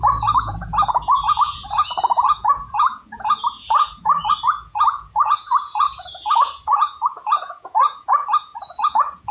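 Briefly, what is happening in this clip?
White-breasted waterhen (ruak-ruak) calling.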